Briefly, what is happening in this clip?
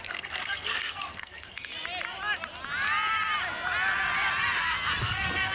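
Several players' voices shouting and calling out across the field during an ultimate frisbee point, overlapping one another.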